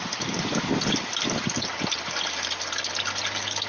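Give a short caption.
Used engine oil draining in a thin stream from a pickup's oil pan into a drain pan.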